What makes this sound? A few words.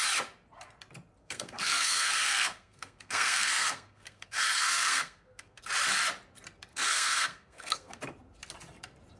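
circular saw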